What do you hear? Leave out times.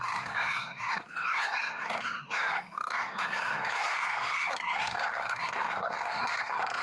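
A large flock of cranes calling together.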